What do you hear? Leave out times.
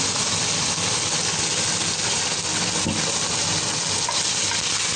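Diced lean pork sizzling steadily as it fries in oil in a nonstick pan, with a few scrapes and taps of a wooden spatula stirring it.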